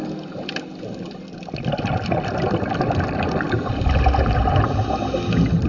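Muffled underwater noise picked up by an action camera in its waterproof housing: low water rumble with the gurgling of a diver's exhaled breath bubbles and small scattered clicks.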